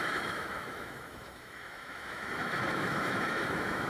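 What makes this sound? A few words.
surf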